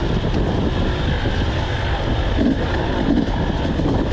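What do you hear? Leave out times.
Dirt bike engine running steadily while riding a trail, with brief revs several times as the throttle is worked. Wind noise on the microphone throughout.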